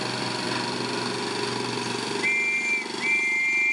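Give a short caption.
Diesel-outline 7¼-inch gauge miniature railway locomotive running, its engine note rising steadily as it pulls away.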